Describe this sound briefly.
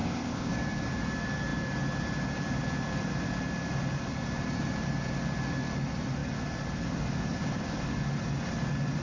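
Small Kubota tractor's engine running steadily while its front-mounted snowblower throws snow, heard from inside the cab, with a steady high whine over the engine.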